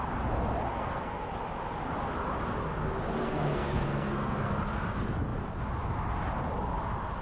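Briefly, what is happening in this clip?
Highway traffic passing close by, vehicles going past one after another, the tyre noise swelling and fading with each.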